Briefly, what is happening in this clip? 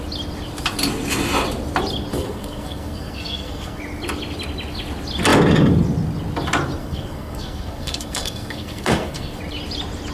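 Metal clicks and knocks from a trailer's overrun-brake coupling being handled and latched onto a car's tow ball.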